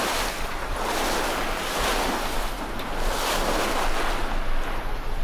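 Sea rushing and splashing along the hull of a sailing yacht heeled under sail at about 6 knots, swelling in repeated surges. Wind buffets the microphone with a low rumble.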